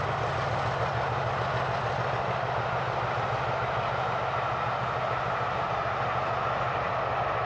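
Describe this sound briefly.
Two English Electric Class 50 diesel locomotives, with 16-cylinder engines, haul a passenger train up and past at speed.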